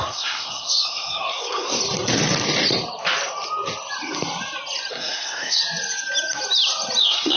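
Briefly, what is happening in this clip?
Birds chirping.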